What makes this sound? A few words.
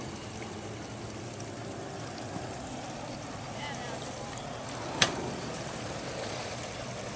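outboard motor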